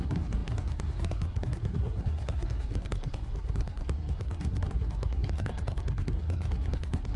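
Loud, steady low rumble of a shrimp trawler under way, its engine running and wind buffeting the microphone, with a dense crackle over it.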